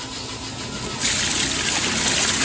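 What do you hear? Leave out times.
Panasonic NA-FD10X1HRM top-load pulsator washing machine in its rinse cycle: water and clothes sloshing and swishing in the tub as the pulsator churns.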